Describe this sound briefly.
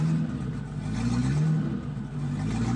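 Volvo Penta stern-drive boat engine running out of the water, with its exhaust open to the air.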